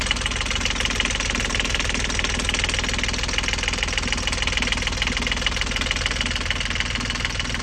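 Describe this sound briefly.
Inboard marine engine running with the engine-bay hatch open. It idles steadily.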